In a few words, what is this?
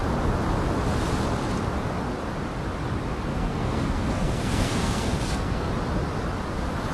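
waves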